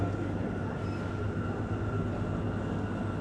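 Steady low machine hum with a thin, high steady whine above it, typical of a food shop's refrigeration and air-handling plant.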